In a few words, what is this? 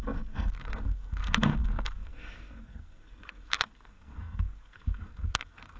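water splashing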